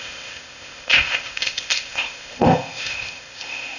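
Clicks and knocks from handling a multi-bit screwdriver and its bit holder. There is a sharp knock about a second in and a louder one about two and a half seconds in, with a few faint clicks between.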